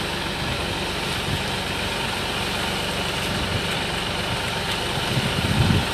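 Engine of a high-clearance sugarcane sprayer tractor running steadily as the machine drives along, with a steady hiss over it.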